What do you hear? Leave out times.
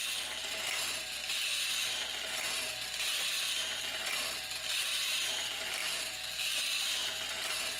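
Woodland Mills RS30 Pro sawmill blade sharpener cycling with its grinding wheel off.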